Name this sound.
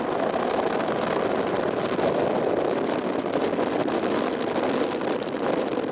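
wind noise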